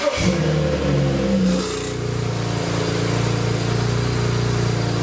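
BMW 335i's N54 twin-turbo inline-six starting up, heard at the exhaust tip: a brief crank, then the engine catches and flares in revs before settling to a steady idle about two seconds in.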